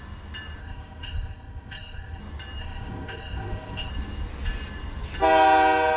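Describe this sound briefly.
Canadian Pacific diesel freight train passing close by with a steady low rumble of engines and rolling cars.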